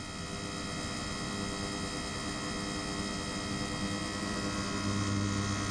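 Ultrasonic cleaning tank running: a steady hum overlaid with many high-pitched tones and a constant high whine. A lower hum grows louder about five seconds in.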